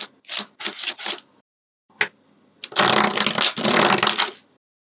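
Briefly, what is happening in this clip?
Small magnetic balls clicking and snapping together as they are handled and set into place, in quick runs of sharp clicks with pauses between.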